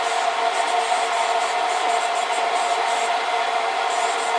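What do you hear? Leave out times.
Paint spray gun hissing in short on-and-off bursts over a steady tone. The sound begins abruptly and holds at an even level.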